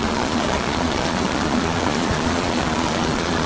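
Fast mountain stream with a strong current rushing over rocks in whitewater rapids, a steady, even rush of water.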